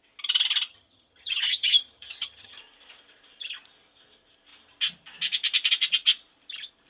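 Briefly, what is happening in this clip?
Scarlet macaw squawking.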